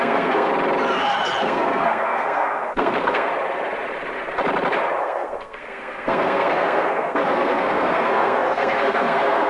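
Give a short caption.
War-film battle sound: dense, unbroken machine-gun and rifle fire with artillery, the mix jumping abruptly at a few scene cuts.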